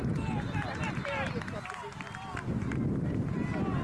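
Several distant voices talking and calling over one another in short overlapping bursts, over a steady low rumble of wind on the microphone.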